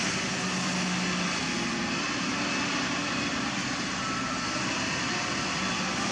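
Diesel engines of two hydraulic crawler excavators, a Kobelco SK200 nearest and a Hitachi ZX200LC long-reach, running steadily under working load as their booms, arms and swing move soil. The engine note shifts a little in pitch as the load changes.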